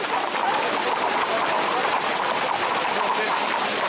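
Dense, steady clatter of many hooves from a pack of Camargue horses and bulls moving together on a paved road, with voices mixed in.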